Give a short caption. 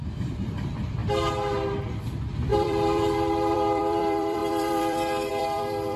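Diesel locomotive air horn blowing a grade-crossing signal as a Union Pacific SD70M leads a freight train past.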